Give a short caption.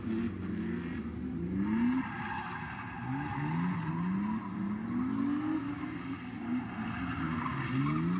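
Drift car's engine revving hard over and over, its pitch climbing again and again as the car slides sideways, with tyres squealing against the asphalt.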